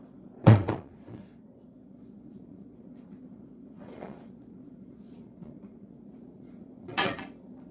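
Kitchen handling sounds: a stainless steel mixing bowl being set onto a stand mixer base, with two sharp clunks about a second in, light knocks and rattles of jars on the counter, and another sharp clatter near the end. A steady low hum runs underneath.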